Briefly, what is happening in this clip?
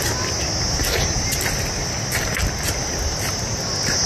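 A steady high-pitched insect drone, like crickets, with scattered crunching clicks of footsteps on gravel and flood rubble.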